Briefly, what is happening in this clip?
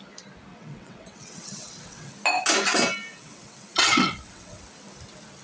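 Glass pan lid with a metal rim being taken off a frying pan and put down.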